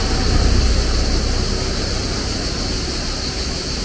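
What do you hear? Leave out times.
Steady outdoor background noise.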